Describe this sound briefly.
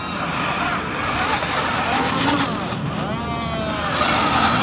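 Small electric motors and gearboxes of a radio-controlled toy wheel loader whining as it drives and works its bucket arm.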